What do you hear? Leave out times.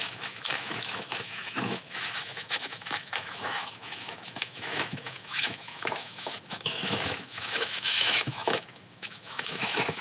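Paper rustling and crinkling as the pages and envelope pockets of a handmade junk journal are turned and paper tags are slid out, coming and going in irregular bursts.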